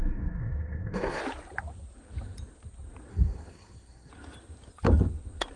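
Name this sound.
kayak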